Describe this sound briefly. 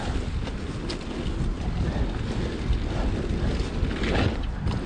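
Wind buffeting the microphone and the rattle and knocks of a full-suspension mountain bike rolling fast over a bumpy dirt trail.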